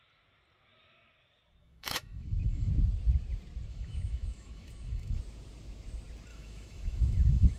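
Wind buffeting an outdoor microphone: a gusty low rumble that rises and falls, starting after a sharp click about two seconds in, with a quieter stretch before it.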